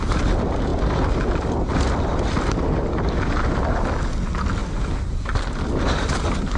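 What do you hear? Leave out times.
Wind rushing over a helmet camera's microphone while a mountain bike is ridden fast down a trail, with scattered knocks and rattles from the bike over rough ground.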